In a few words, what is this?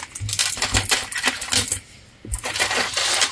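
jewellery handling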